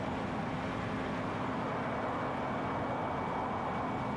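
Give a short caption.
Steady noise of freeway traffic and idling emergency vehicles, with a faint steady hum running through it.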